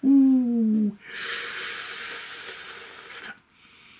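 A man's drawn-out, falling wordless "hmm"/"ooh" of about a second, then a long hissing breath blown out through pursed lips that fades away: a hesitant, pondering sound.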